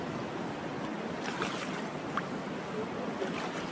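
Steady rush of river current flowing around a wading angler's legs, with a few brief small splashes in the middle.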